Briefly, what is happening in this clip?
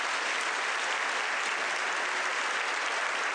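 A large audience applauding.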